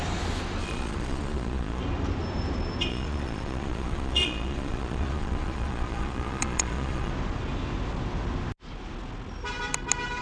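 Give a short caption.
Busy city street traffic: a steady rumble of car engines and tyres.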